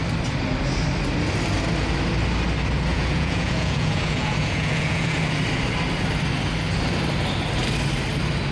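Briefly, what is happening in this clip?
Steady street traffic noise with a constant low engine hum, broken by a few short high-pitched sounds.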